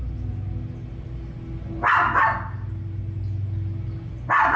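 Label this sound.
dog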